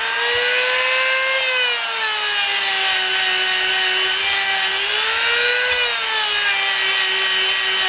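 Harbor Freight Dremel-type rotary tool running with a buffing bit, polishing aluminium. Its steady whine rises in pitch twice, about a second in and again about five and a half seconds in, and sinks back each time.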